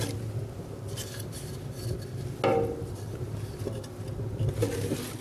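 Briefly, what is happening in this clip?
Scraps of OSB board being shoved into a burning wood stove's metal firebox, knocking and scraping against the stove and each other.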